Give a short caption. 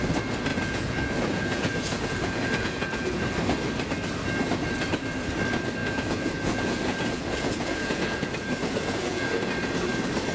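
Double-stack intermodal freight cars rolling past over a level crossing, wheels clattering on the rails.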